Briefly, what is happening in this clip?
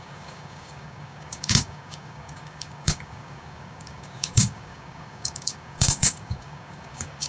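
LEGO-compatible plastic bricks clicking and snapping together as small pieces are pressed on by hand: scattered sharp clicks, some single and some in quick clusters of two or three, over a faint steady low hum.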